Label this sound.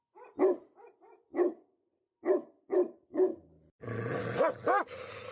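dog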